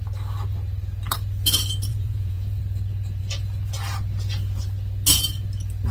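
Light clicks and metallic clinks of sewing pins being handled and pushed through cotton fabric while pinning two pieces together, with two sharper clinks, one early and one near the end. A steady low hum runs underneath.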